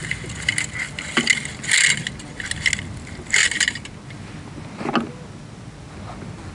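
Metal clicks and clinks as the wire legs and pot supports of an MSR Dragonfly camp stove are swung out by hand, a few scattered snaps with the sharpest about one and a half seconds in.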